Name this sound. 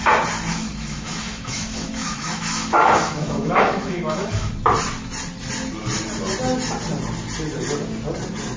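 wood scraper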